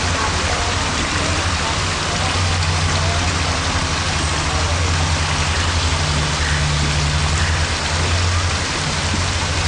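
Small waterfall splashing steadily over rocks, with a steady low hum underneath.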